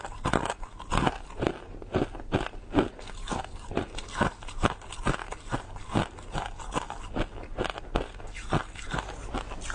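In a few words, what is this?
chewing ice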